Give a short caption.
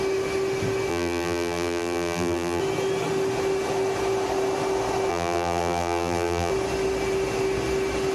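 Twin jet engines of an F/A-18 Hornet running steadily at low power on the ground, a constant hum with a thin high whine and a rush of air, heard from the cockpit with the canopy open.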